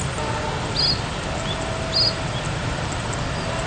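A small bird giving short, high chirps, two of them about a second apart, over a low steady rumble.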